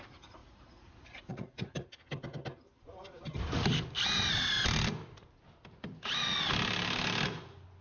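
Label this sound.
power drill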